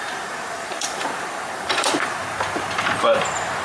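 A few light clicks and knocks as a string trimmer is shifted about on a portable workbench, with sharp clicks about one and two seconds in. A short vocal sound comes near the end.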